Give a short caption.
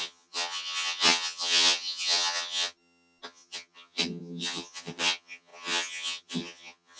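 Plastic courier mailer bag crinkling, rustling and tearing as it is ripped open and handled, in irregular bursts.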